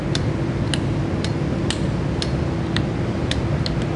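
Switches on a street sweeper's control console being flicked up and down one after another for a switch test, giving faint sharp clicks about two a second over a low steady hum.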